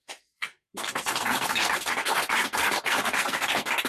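Audience applauding: a few scattered claps, then, about a second in, dense applause.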